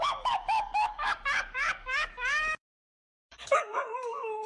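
A quick run of about a dozen short, high-pitched calls rising in pitch, then, after a brief gap, a dog's long, wavering howl-like vocalization, the drawn-out "talking" kind of call.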